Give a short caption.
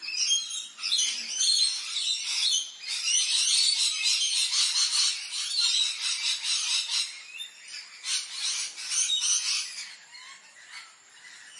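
A flock of blue-headed parrots calling: many short, overlapping chirps and squawks in a steady chatter.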